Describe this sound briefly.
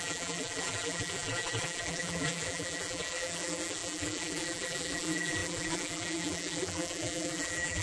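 Weather Mat molded-mat washing machine running, a loud steady whine over a rushing noise.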